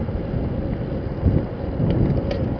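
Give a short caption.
Wind buffeting the microphone of a camera riding along on a road bike: a loud, uneven low rumble.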